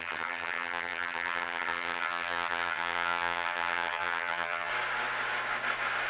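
Renault Clio Super1600 rally car's engine running at steady revs as the car drives along a road, heard from inside the stripped cabin together with tyre and road noise.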